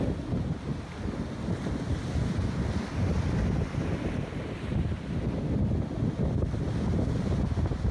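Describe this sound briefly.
Ocean surf breaking and washing, with wind buffeting the phone's microphone in a heavy low rumble.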